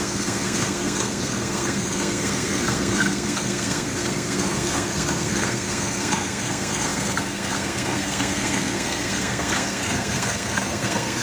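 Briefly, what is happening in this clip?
Tractor-driven threshing machine running steadily while threshing lentils: a constant engine hum under a broad, even mechanical whir.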